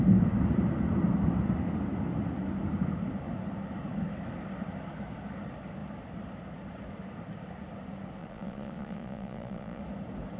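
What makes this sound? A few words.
thunder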